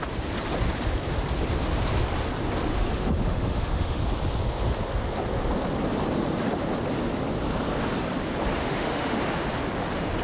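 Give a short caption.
Wind buffeting the microphone and water rushing and spraying along an outrigger canoe as it surfs a wave.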